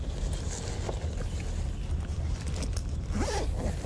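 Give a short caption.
Handling noise as fishing gear is packed up: rustling of plastic bags and zipping, over a steady low rumble on the microphone.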